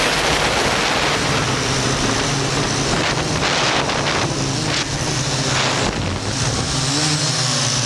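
Syma X8C quadcopter's motors and propellers whirring steadily in flight, heard up close from the onboard camera and mixed with wind noise on the microphone.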